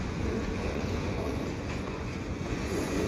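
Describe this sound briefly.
Double-stack container well cars rolling slowly over the rails as the cut is shoved back, a steady rumble of wheels.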